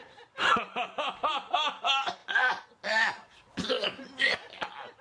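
Someone laughing off-camera in quick, rhythmic ha-ha pulses, which about halfway through break into rougher coughs and gasps.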